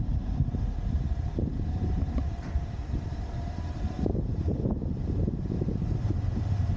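A car driving slowly, picked up by a camera mounted outside the car: an uneven low rumble of road noise and wind buffeting on the microphone.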